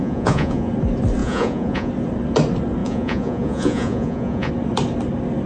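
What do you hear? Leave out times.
Cake batter being scooped from a stainless steel mixing bowl into round baking pans: scattered soft taps and scrapes against the metal.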